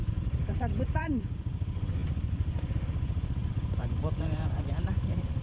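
ATV engine running steadily at low speed, a fast even putter.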